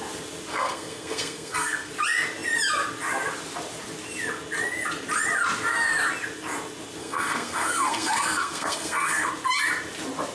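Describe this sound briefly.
A litter of nine-day-old Labrador retriever puppies whimpering and squealing: many short, high cries that bend in pitch and overlap one another.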